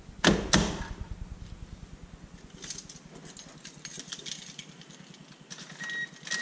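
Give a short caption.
Quick-release steering wheel hub being worked by hand.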